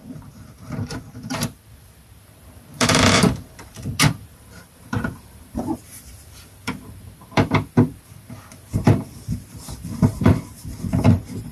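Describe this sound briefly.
Small irregular clicks and scrapes of a screwdriver on screws and of metal parts being handled while the disk drive is unscrewed from an MSX2 computer.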